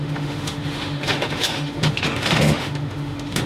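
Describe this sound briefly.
Scattered clicks and rustles of electrical cables and hand tools being handled during wiring work, over a steady low hum.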